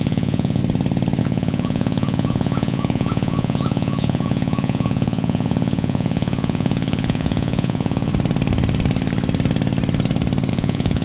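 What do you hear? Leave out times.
A small engine running steadily at a low, even pitch.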